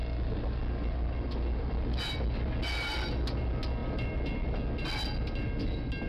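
Passenger car and diesel locomotive of an excursion train rolling past at close range: a steady heavy rumble with clicks of wheels over the rails. Brief high-pitched squeals come about one and a half and two and a half seconds in and again around four and a half seconds in.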